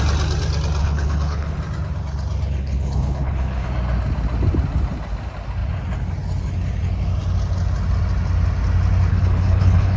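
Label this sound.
truck engine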